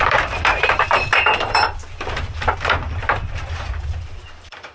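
Rapid clinking and clattering, like crockery and cutlery being knocked about, over a low steady rumble that drops away near the end.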